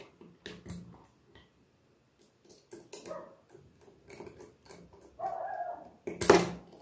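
Scattered small clicks and taps of a screwdriver and wires being worked into the screw terminals of plastic electrical switches, with a short squeak about five seconds in and a louder sharp click about six seconds in.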